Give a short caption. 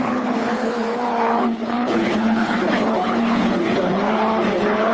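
Several autograss racing cars' engines running hard together, their pitches rising and falling and overlapping as the pack laps a dirt oval.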